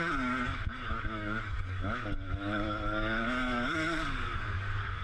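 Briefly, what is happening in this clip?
KTM 125 SX single-cylinder two-stroke motocross engine under hard riding, its pitch rising and falling over and over as the throttle is worked through the gears.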